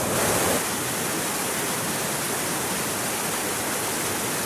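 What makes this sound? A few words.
stream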